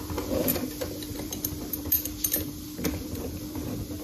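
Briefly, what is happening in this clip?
Thin brass rods and a brass mounting plate clicking and tapping against each other as they are handled and fitted together: irregular light clicks with a few louder knocks.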